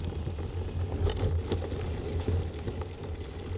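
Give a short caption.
Wind rumbling on an action camera's microphone during a mountain bike ride over a rough forest trail, with occasional sharp clicks and rattles from the bike over bumps.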